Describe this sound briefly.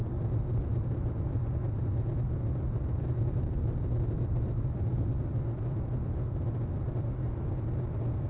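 Steady low outdoor rumble, even and unbroken, with most of its weight deep in the bass.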